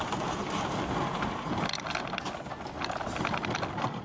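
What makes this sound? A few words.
canoe hull scraping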